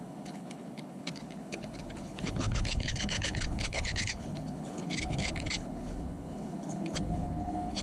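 Hand file rasping along the edge of aluminium channel, taking off burrs in quick strokes. A dense run of strokes comes about two and a half seconds in, and a shorter run comes about five seconds in.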